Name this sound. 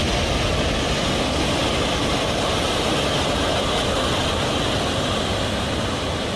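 ocean waves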